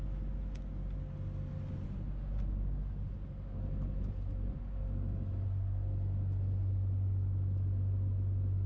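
Fishing boat's engine running with a steady low hum. Near the end a tone glides downward in pitch.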